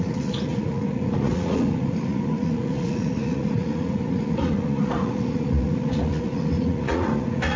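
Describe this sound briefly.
Steady hum of a running kitchen appliance, holding one constant tone.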